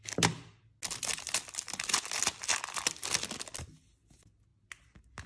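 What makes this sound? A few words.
plastic wrapping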